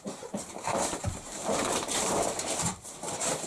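Irregular scraping, grating and light knocking of brick, clay mortar and a steel angle piece as hands work them into place on a brick stove top. The scraping starts about half a second in and stops near the end.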